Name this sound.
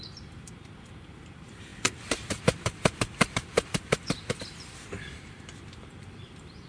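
hand taps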